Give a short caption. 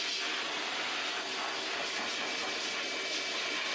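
Dog-grooming power dryer blowing air through its hose: a loud, steady rushing with a constant high whine.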